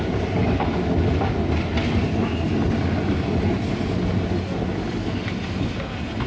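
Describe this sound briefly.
Glasgow double-deck electric tram running along the rails, with wheel and motor noise and a few knocks.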